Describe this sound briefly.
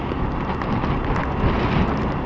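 Honda CBF125's single-cylinder four-stroke engine running as the motorcycle rides along, with rushing wind noise on the microphone.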